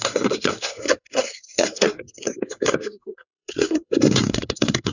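Candy packaging being handled as candies are slid back into it: irregular scraping, crinkling and clicks, with a short pause a little past the middle.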